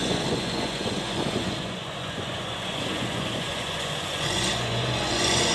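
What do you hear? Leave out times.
Diesel engine of a Terra Gator self-propelled slurry applicator running as the machine drives slowly up and stops alongside a slurry container.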